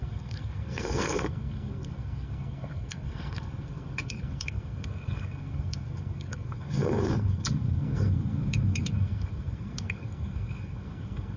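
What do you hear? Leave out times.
Close-up eating sounds of someone chewing soft young coconut meat off a metal spoon: wet mouth clicks and smacks.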